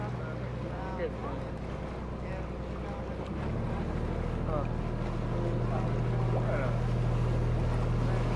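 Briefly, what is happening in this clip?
A canal tour boat's motor runs steadily as the boat moves along the canal.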